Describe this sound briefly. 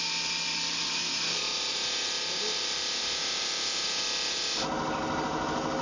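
Water-cooled diamond saw cutting through blown glass, a steady high hiss.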